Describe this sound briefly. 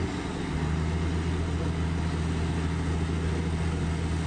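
Heavy diesel engine of earthmoving machinery running at a steady low pitch, dropping out briefly a few times.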